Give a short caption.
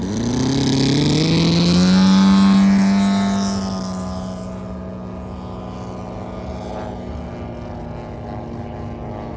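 Piston engines of a twin-engine vintage warbird droning in flight overhead.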